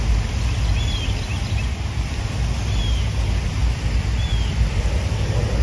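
Three short, high bird chirps spaced a second or two apart, over a steady low rumble of wind on the microphone.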